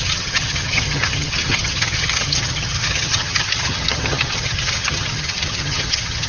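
Windrows of cleared brush burning: scattered irregular crackles and pops over a steady low rumble.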